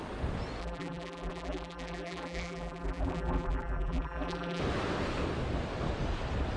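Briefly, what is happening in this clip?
Gulf of Mexico surf washing onto the beach, with wind buffeting the microphone in low rumbles.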